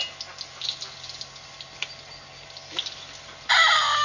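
Rooster crowing once near the end, a single call about a second long whose pitch falls at the close. Before it come a brief sharp chirp at the very start and a few faint clicks and chirps.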